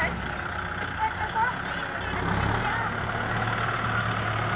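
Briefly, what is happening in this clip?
Kubota M6040 SU tractor's diesel engine running under load as its front blade pushes soil.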